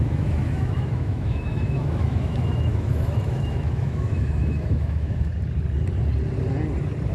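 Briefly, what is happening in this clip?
Busy street traffic of motorbikes and scooters, heard from a moving bicycle, as a steady low rumble with a few short, faint high beeps.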